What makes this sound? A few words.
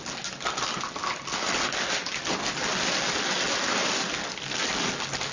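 bubble wrap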